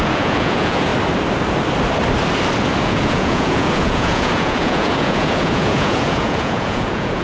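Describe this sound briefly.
Whitewater rapid rushing loudly and steadily, heard close up.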